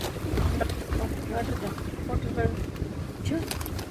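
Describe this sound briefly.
Low rumble of a safari vehicle driving along a forest track, with wind buffeting the microphone.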